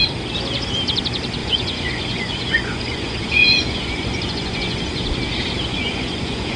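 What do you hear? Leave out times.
Birds chirping and calling in many short, overlapping notes over a steady outdoor background hiss.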